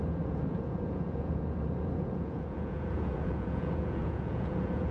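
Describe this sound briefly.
Airbus A321 cabin in flight: a loud, steady drone of engine and airflow noise.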